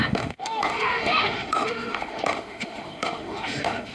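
Pickleball rally: sharp pops of paddles hitting the hollow plastic ball, about one every three-quarters of a second, starting about a second in.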